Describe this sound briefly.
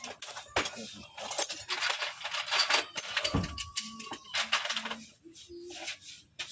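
Metal hand tools clinking and clattering: an irregular run of short clicks and rattles, as of sockets and wrenches being handled.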